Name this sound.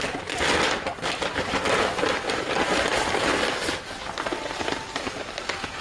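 guinea pig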